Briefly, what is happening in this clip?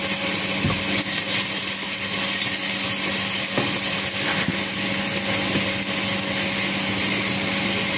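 Food sizzling as it fries in a pot, with the scrape of a wooden spoon stirring it and a steady hum underneath.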